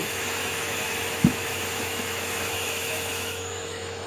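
Steady background hiss and electrical hum, with one dull thump about one and a half seconds in and a few faint knocks, as a cable plug is handled against a smartphone on a table.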